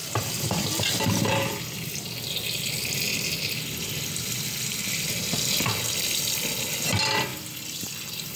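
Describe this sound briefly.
Kitchen tap running steadily, its water stream filling a cooking pot of chopped meat and vegetables, with a few sharp knocks along the way.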